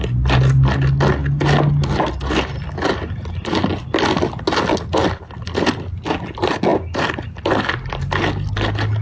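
Dry dog food kibble crunching, an irregular run of sharp crunches and clicks.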